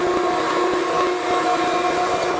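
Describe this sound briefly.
Semi truck running and moving slowly, heard from inside the cab: a steady mechanical hum with several held tones.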